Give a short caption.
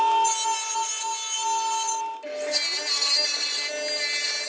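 Wooden strips clattering as they are handled on a workbench.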